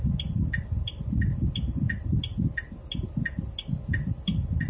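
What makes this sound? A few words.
turn signal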